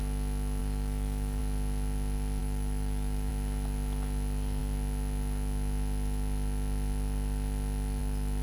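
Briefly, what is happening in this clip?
Steady electrical mains hum in the recording: a low drone with a ladder of overtones and a faint high whine above it, unchanging throughout.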